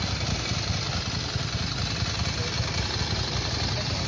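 Ducati Monster 795's air-cooled L-twin engine idling steadily, a fast, even low pulsing from the exhaust.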